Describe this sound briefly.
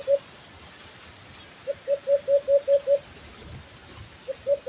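Caged decoy doves cooing.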